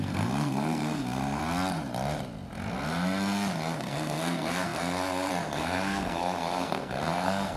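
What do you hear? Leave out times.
30%-scale Extra radio-controlled aerobatic model plane flying, its engine and propeller droning.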